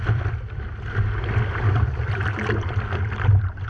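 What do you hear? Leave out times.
Water rushing and splashing past the nose of a stand-up paddleboard riding a wave, with wind buffeting a board-mounted camera's microphone.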